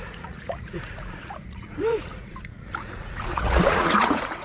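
Water lapping and sloshing, with a louder swell of water noise about three and a half seconds in.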